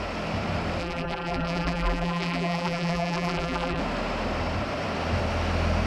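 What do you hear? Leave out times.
Steady jet noise of A-10 Thunderbolt II attack jets' twin turbofan engines in flight.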